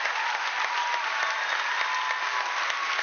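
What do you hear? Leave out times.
Audience applauding steadily.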